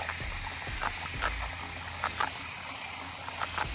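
A model bucket wheel excavator's small DC motors turning its bucket wheel through sand: a steady hiss of sand scraping and spilling, with many irregular clicks and ticks of grains and buckets, over a low steady hum.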